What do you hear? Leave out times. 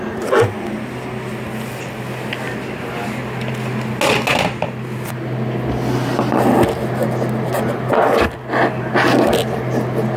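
Modified Nerf Hammershot blaster being worked and fired in slam-fire fashion.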